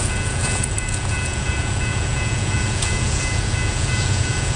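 Norfolk Southern GE AC44C6M diesel-electric locomotive approaching on the lead of a freight train, a steady low rumble.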